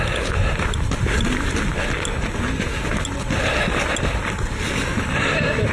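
Running footsteps on a gravel path, a steady series of short scuffing steps at running pace, picked up by a camera carried by the runner.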